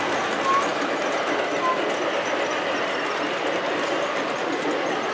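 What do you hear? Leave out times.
Steady babble of a crowded exhibition hall, with a G-scale model freight train rolling past on its track.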